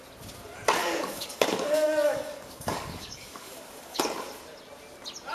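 Tennis racket strings hitting a ball in a rally: a handful of sharp hits a little over a second apart. A short voice sound comes in the middle, just after the second hit.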